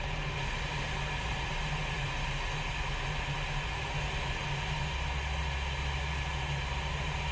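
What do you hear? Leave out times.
Fighter jet in flight heard from inside the cockpit: a loud, steady drone of engine and rushing air.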